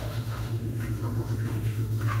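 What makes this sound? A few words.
water fountain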